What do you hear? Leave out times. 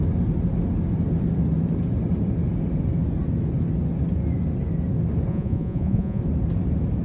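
Airliner cabin noise in flight: a loud, steady low rumble of jet engines and airflow, with a constant hum underneath.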